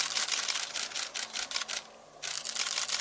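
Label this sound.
clicking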